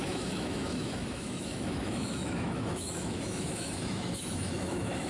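Double-stack intermodal container well cars of a freight train rolling past: a loud, steady rumble of steel wheels on the rails.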